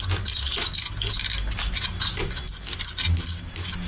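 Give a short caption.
Irregular metallic clicks and clinks of a small wrench working bolts on an engine's intake manifold, with dull knocks of hands and tool against the engine.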